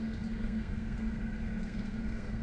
from/behind window, Mladinska, Maribor, Slovenia - trumpet, melting snow
trumpet, gas furnace, melting snow, cars